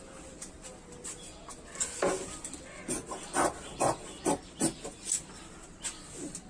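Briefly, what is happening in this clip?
Tailor's scissors cutting through folded fabric.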